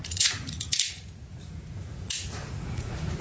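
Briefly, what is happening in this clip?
Hand crimping tool clicking as crimp connectors are squeezed onto wire ends.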